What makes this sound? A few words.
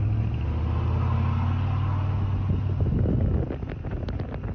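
diesel truck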